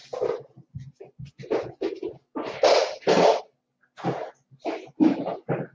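A small pet dog snuffling and sniffing in short, irregular puffs.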